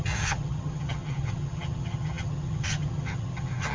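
Marker pen writing on a sheet of paper: a run of short scratchy strokes, some longer, some quick, over a steady low hum.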